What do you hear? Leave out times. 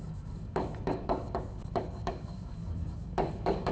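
Chalk writing on a blackboard.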